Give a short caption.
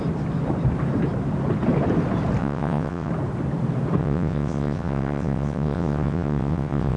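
Steady rumbling rush of wind buffeting the microphone and water, with a low drone underneath, heard from a boat at water level.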